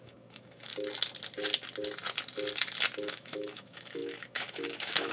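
Foil booster-pack wrapper of Yu-Gi-Oh trading cards crinkling and crackling as it is handled and torn open.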